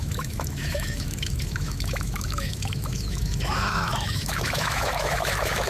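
Water in a plastic tub trickling and splashing as a toy truck is dipped and swished through it by hand. The sound is soft at first and the splashing gets louder over the last second or so, with a brief pitched sound about three and a half seconds in.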